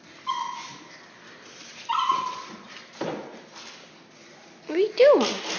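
A dog whining and crying: short high whimpers about half a second in and again about two seconds in, then a louder whine that rises and falls in pitch near the end.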